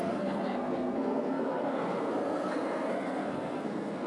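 A Bolliger & Mabillard inverted roller coaster train running along its steel track with riders aboard, a steady, loud noise from the wheels on the rails.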